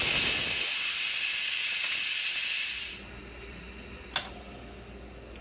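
Instant Pot steam release valve venting pressurised steam in a quick release: a loud, even hiss lasting about three seconds that cuts off sharply once the pressure is gone. About a second later a single click as the float valve pin drops, the sign that the pot has depressurised and is safe to open.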